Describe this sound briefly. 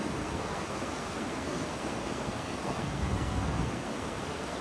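Steady rushing of a mountain river's white-water rapids.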